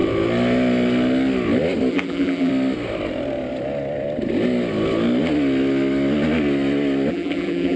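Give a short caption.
Dirt bike engine under way on a trail, its pitch rising and falling over and over as the throttle is opened and closed and gears change.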